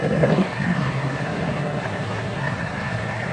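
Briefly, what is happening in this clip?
Old mini crawler excavator's diesel engine running under hydraulic load while it digs soil.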